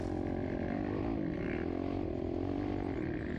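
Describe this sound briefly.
Off-road dirt bike engine running while ridden along a dirt trail, loud and continuous, its note shifting up and down with the throttle.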